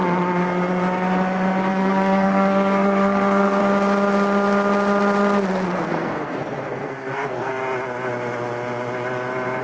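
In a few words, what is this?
kart engine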